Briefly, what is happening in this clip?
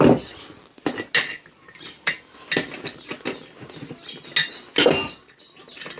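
Steel socket wrench clinking and knocking against the bolts and metal casing of an Anauger vibratory submersible pump as the housing bolts are undone: irregular metallic clicks.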